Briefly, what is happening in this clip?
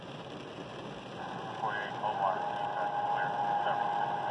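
Radio scanner static hissing.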